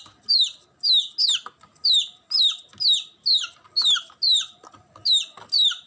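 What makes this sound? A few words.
junglefowl chick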